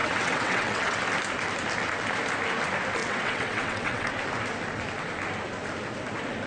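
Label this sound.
applause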